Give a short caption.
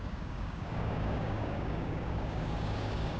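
Rainwater runoff flowing through a flooded street.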